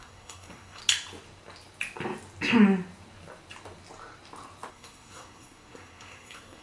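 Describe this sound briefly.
Wet chewing and lip-smacking of someone eating hand-pulled boiled chicken: a scatter of soft clicks and smacks.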